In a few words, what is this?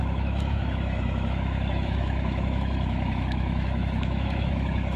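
tractor engine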